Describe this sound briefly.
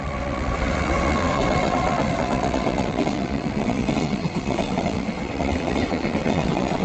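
JR Freight container train hauled by EF210 electric locomotives passing at speed, its wagon wheels clattering steadily over the rail joints.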